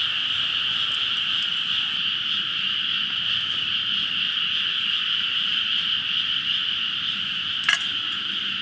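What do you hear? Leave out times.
A steady, unbroken night-time chorus of calling animals, with a few faint crackles from a wood fire burning in a fire stand.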